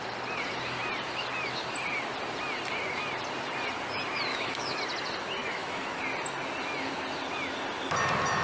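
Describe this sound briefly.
Small birds chirping over steady outdoor background noise.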